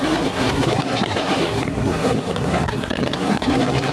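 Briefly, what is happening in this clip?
Small motorcycle engine pulling under throttle.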